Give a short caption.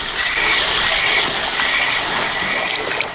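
Shallow river water trickling and flowing steadily.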